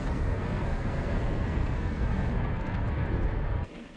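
Heavy wind rumble on the microphone of a camera riding along on a moving bicycle, cutting off abruptly near the end.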